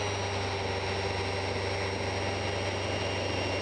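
Festool Rotex sander running steadily at full speed with 120-grit paper while cutting into the edge of a wooden board; its motor whine holds at one steady pitch.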